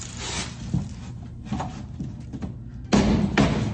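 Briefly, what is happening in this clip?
Plastic rear diffuser being pulled off a car's bumper by hand: scraping and rustling of the plastic.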